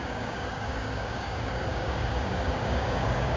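Steady low rumble of city traffic noise, getting slightly louder toward the end.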